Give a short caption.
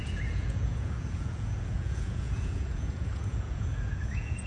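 Steady low outdoor rumble.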